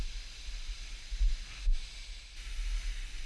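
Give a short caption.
Wind rumbling and buffeting on a head-mounted action-camera microphone, with scattered crunching footsteps on snow and ice and a steady hiss.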